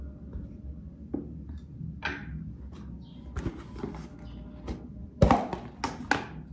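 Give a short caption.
Scattered light clicks and knocks of kitchen utensils and spice containers being handled.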